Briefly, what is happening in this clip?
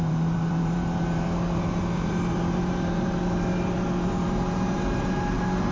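BMW 318ti Cup race car's four-cylinder engine running hard at high, nearly steady revs.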